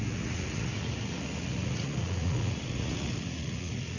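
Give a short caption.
An engine running steadily, its low hum shifting a little in pitch now and then.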